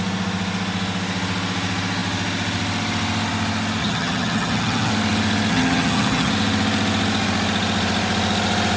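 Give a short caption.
GMC bus's diesel engine idling steadily, heard close up at the open engine bay.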